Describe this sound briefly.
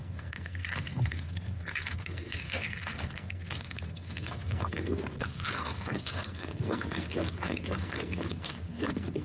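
Crunchy biting and chewing of food close to the microphone.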